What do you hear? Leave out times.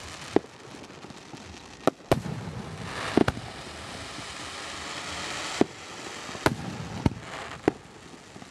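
Aerial firework shells bursting.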